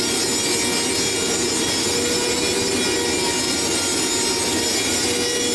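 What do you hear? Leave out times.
Factory machinery running: a steady rasping, grinding-like noise with several fixed whining tones.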